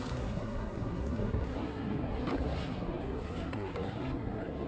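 Sea water splashing and lapping against the hull of a pedal kayak, with steady wind noise on the microphone.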